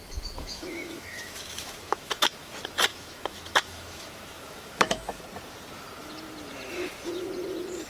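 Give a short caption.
Irregular sharp knocks and clicks of a knife and pieces of ivy wood set down and worked on a log chopping block, while a hearth board for a hand-drill friction fire is trimmed to shape. Birds chirp and call in the background.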